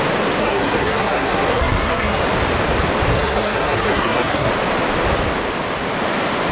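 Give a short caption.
Steady rush of a fast river running over rapids.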